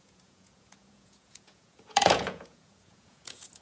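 Scissors cutting small pieces of construction paper: a few faint snips and clicks, with one much louder knock a little over two seconds in.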